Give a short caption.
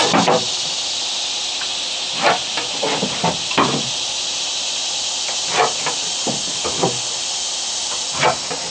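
Irregular knocks and thuds of boots on a wooden plank deck and a long wooden board being handled on the deck floor.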